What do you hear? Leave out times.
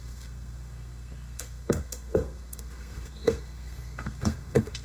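Scissors snipping away at the hard plastic of a laundry jug to widen an opening.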